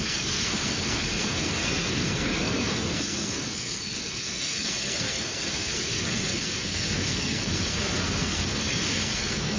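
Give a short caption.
Iron ore hopper cars of a long freight train rolling past: a steady rumble and clatter of steel wheels on rail, with a few brief high wheel squeals along the way.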